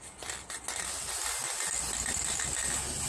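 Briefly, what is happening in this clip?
A few faint clicks.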